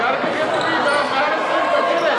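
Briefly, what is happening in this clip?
Many voices shouting and calling over one another in an echoing gymnasium, with a basketball bouncing on the hardwood court.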